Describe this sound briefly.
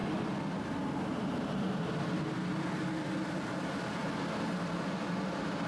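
Class 112 electric locomotive standing at a station platform, its cooling blowers and transformer running with a steady, even hum.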